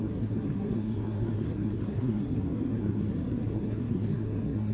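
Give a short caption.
Steady low cabin rumble with a constant hum inside a Boeing 767-300ER being pushed back from the gate.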